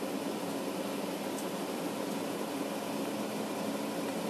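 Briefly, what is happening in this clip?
A car being driven, heard from inside the cabin.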